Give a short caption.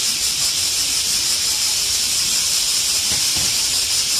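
Steady high-pitched outdoor hiss.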